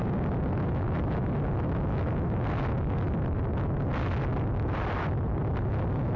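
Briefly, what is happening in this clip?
Heavy wind buffeting on the microphone during a fast ride down a loose gravel trail, with the steady rumble and rattle of tyres over stones.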